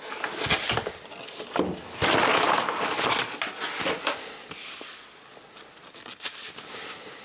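Brown paper mailing bag rustling and crinkling as a boxed item is pulled out of it, loudest between about one and a half and three seconds in, followed by quieter handling rustles and light taps.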